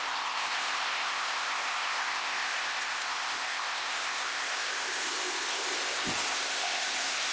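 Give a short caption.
Steady hiss of falling rain.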